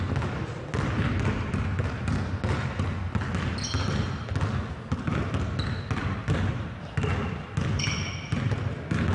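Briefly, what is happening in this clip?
Basketballs bouncing repeatedly on a gym floor during drills, with short high squeaks scattered between the bounces.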